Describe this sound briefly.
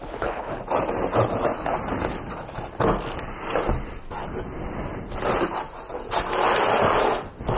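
Cardboard shipping box being slit along its edge with a knife and its flaps pulled open: irregular scraping, rubbing and crackling of cardboard.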